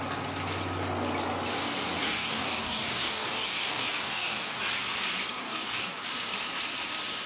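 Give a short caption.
Water sheeting down the face of a free-standing water wall fountain and splashing into its basin: a steady rushing splash.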